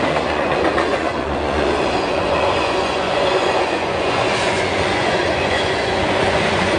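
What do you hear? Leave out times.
CN mixed freight train's cars (boxcars, covered hoppers, tank cars) rolling past close by: a steady rolling noise of steel wheels on rail that holds at the same loudness throughout.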